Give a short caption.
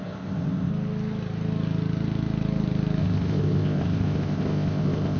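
Honda self-propelled lawn mower's four-stroke engine running steadily under load while mulching buffalo grass.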